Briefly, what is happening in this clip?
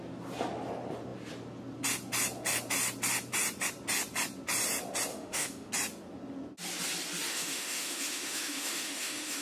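Paint spraying hiss: a steady spray over a low hum.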